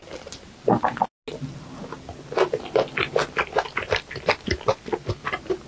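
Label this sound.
chewing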